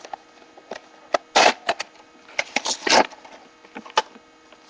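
A retail package being opened by hand: irregular clicks, snaps and rustles, with the loudest crackles about one and a half seconds in and around three seconds in.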